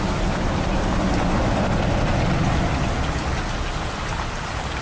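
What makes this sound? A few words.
rain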